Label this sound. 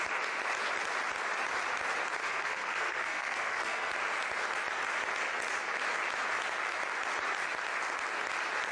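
audience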